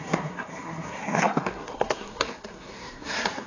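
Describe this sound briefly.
Mountain bike ridden over rough trail: tyres and frame rattling and knocking.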